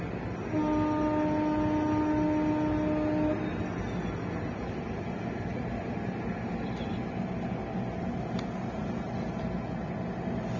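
A ship's horn sounds one steady blast of about three seconds, starting about half a second in, over the continuous low drone of the ferry's engines.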